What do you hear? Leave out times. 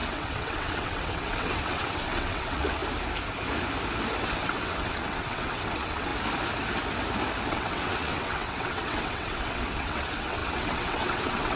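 Shallow, fast-flowing stream rushing and bubbling as it churns around roots, a steady, even wash of water.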